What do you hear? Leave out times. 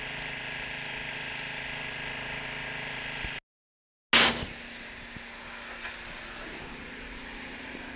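Pressure washer running steadily, its motor humming under a faint hiss of spray.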